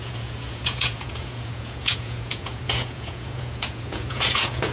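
Scattered light clicks and taps from a hair flat iron being handled on the hair and set down, a cluster of them near the end.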